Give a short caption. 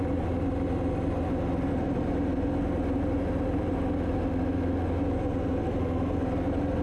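Piston engine and propeller of a light training aircraft running at a steady power setting, a loud continuous drone.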